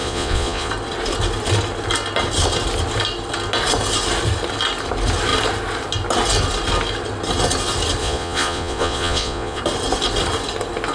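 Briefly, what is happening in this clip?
Wooden spatula stirring hazelnuts and almonds coated in crystallised sugar in a stainless steel saucepan: a continuous scraping and rattling of the nuts against the pan, made of many short strokes. The sugar has set back into grains around the nuts and is being stirred until it melts again into caramel.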